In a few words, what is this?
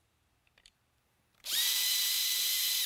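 power drill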